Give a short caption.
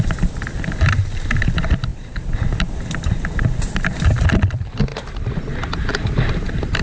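Full-suspension mountain bike rattling and clattering over a bumpy dirt singletrack at speed, with many quick, irregular knocks. A steady low rumble of wind on a helmet-mounted camera's microphone runs underneath.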